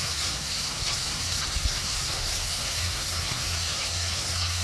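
Steady outdoor background noise: an even hiss over a low rumble, with a few faint clicks.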